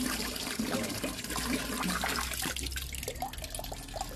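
Water from a garden hose pouring and splashing into a large metal pot already partly full of water. The stream stops about three seconds in, leaving a few drips.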